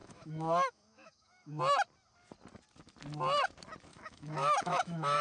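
Canada geese honking: about seven loud honks, each breaking from a low note up to a higher one, the last three in quick succession.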